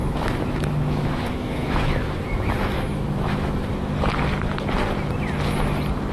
Заброшенная территория бывшего завода Автостекло: зеленая зона с руинами зданий и мусором, поросшая кустарниками и деревьями. Есть возможность переправится на другой берег реки Кривой Торец
Запись: Zoom H2n